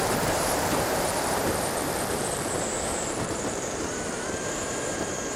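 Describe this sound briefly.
Onboard sound of a TechOne Mercury electric RC foam plane in flight: heavy wind rush on the nose-mounted microphone mixed with the motor's high whine.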